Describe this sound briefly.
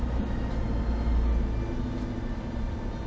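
A car's engine and tyre noise at low speed, picked up from inside the cabin by the dashcam microphone.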